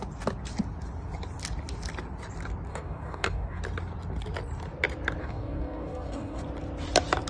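A dog gnawing on a hard chew stick: irregular sharp clicks and crunches of teeth on the stick. A steady low hum comes in about four and a half seconds in.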